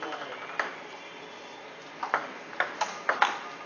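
Table tennis ball being struck back and forth in a rally, clicking sharply off the bats and the table: a few light ticks and a single hit in the first second, then a quick run of about seven hits in the second half.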